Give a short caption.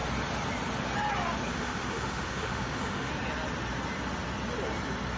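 Heavy-haul tractor unit and a long multi-axle transporter trailer rolling slowly past: a steady low engine and tyre rumble that fades slightly as the rig moves on, with people's voices in the background.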